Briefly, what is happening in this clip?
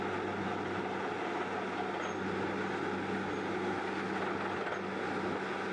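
Truck-mounted borewell drilling rig running steadily while drilling.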